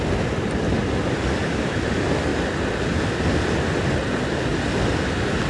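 Steady, loud wind buffeting the microphone of a motorcycle at road speed, with the bike's engine and tyre noise underneath.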